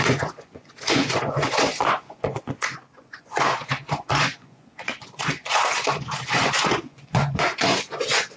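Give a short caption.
Hockey card box packaging and foil card packs being torn open and crinkled by hand, in a run of short rasping bursts.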